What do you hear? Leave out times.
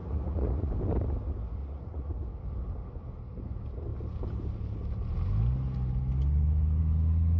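Jeep Grand Cherokee ZJ engine heard from inside the cabin under hard acceleration.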